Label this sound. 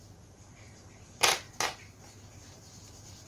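clicks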